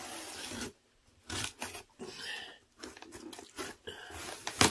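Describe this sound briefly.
Packing tape being slit and torn off a cardboard shipping box.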